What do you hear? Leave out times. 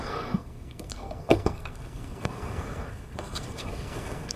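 Close-miked chewing and biting of food, with frequent short wet mouth clicks.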